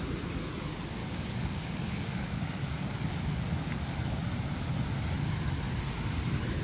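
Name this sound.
waterfall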